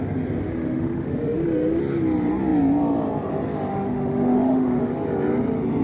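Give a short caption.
A pack of dirt sprint cars racing, several V8 engines running together at high revs.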